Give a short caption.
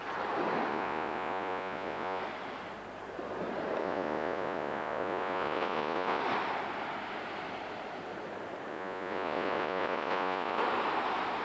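Small waves washing up onto a sandy beach.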